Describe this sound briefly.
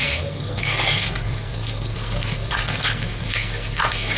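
Small steel trowel scraping across a wet cement floor screed in many short, irregular strokes, smoothing and polishing the surface after dry cement has been dusted onto it.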